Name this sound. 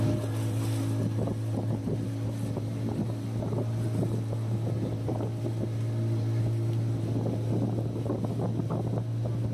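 motorboat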